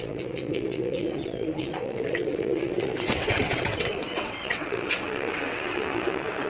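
Domestic pigeons cooing in a low, wavering drone. A burst of sharp clicks and knocks comes about three seconds in.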